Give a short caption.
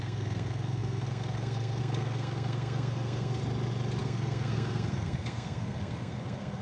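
Steady low rumble and road noise from riding along a paved road.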